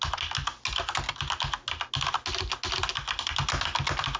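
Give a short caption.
Rapid, continuous typing on a keyboard.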